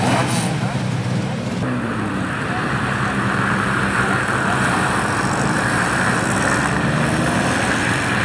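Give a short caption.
Rally car engines.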